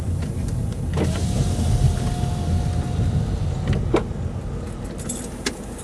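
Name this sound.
train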